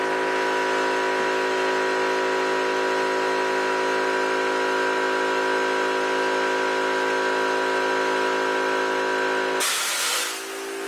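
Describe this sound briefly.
Yong Heng portable high-pressure PCP compressor running steadily and loudly as it fills a PCP air rifle.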